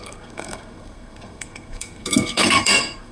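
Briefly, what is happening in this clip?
A metal spoon and a stainless measuring cup clinking against a glass mixing bowl.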